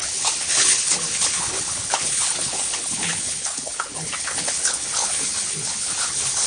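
Pigs eating bread, chewing with many short crunching clicks and giving the odd short grunt.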